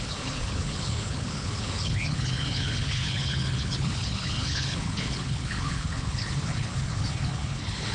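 Outdoor field ambience: a steady low rumble with faint, scattered bird chirps, mostly in the first half.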